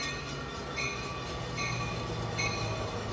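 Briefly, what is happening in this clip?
Crossing warning bell ringing steadily with quick, even strokes as a Metrolink diesel commuter train approaches.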